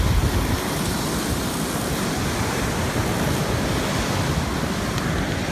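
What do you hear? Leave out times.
Wind buffeting the microphone in a steady low rumble, mixed with the hiss of surf.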